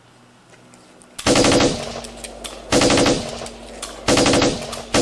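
Four short bursts of machine-gun fire, each about half a second of rapid shots, the first a little under one and a half seconds in and the others following at roughly one-second gaps.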